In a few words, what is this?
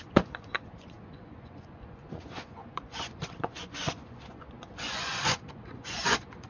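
cordless screwdriver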